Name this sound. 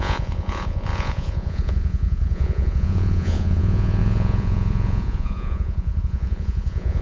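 ATV engine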